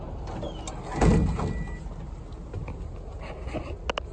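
A community bus's engine running with a steady low rumble, a short loud burst of noise about a second in, and two sharp clicks near the end.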